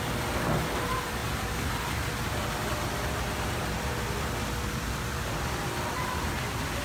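Bumper boat's motor running steadily with water rushing and splashing around it, and a short knock about half a second in.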